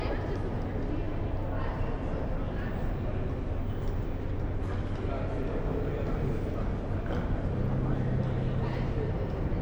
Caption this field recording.
Kattowitz, Katowice Dworzec, man station, hall ambience at night, people exercising on a public piano, (Sony PCM D50, Primo EM172)